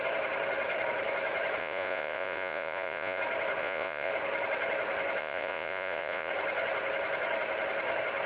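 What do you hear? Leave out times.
Model diesel locomotive's sound decoder playing a steady prime-mover idle through its small speaker, a constant hum of several even tones.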